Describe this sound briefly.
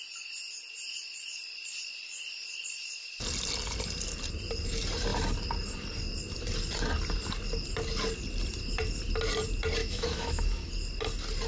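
Crickets chirping steadily in rapid pulses, over scattered clicks and knocks of utensils on a clay cooking pot on a wood fire.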